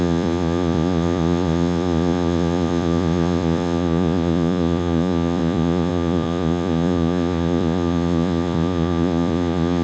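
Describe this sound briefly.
Steady cabin noise inside a Bombardier CRJ700 regional jet on approach: the rush of airflow and its rear-mounted General Electric CF34 turbofans, with a constant high whine over it.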